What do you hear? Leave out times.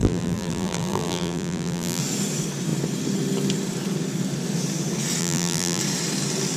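Amberjack steaks sizzling on a hot grill grate as marinade is brushed onto them.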